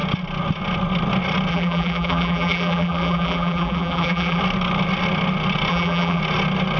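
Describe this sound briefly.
Racing kart's engine running at a steady speed, heard from on board the kart.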